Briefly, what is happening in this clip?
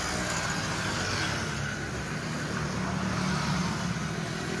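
Steady low rumble of airliner jet engines at low taxi power, mixed with airport ground vehicles.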